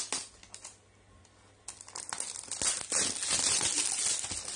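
Parcel packaging being torn open and crinkled by hand: a few short rustles, then from about two seconds in continuous tearing and crinkling.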